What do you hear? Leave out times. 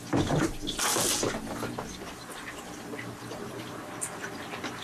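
Cats moving and being handled.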